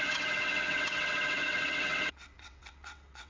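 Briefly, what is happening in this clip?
A drill press bit cutting into the rusty metal body of an antique clothes iron.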